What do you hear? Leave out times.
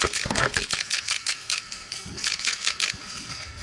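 Airsoft guns firing rapid strings of shots.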